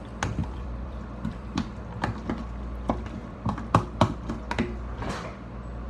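Metal spoon stirring and mashing guacamole in a glass bowl: irregular clinks and taps of the spoon on the glass with soft squelches of the mash, and a longer scrape near the end.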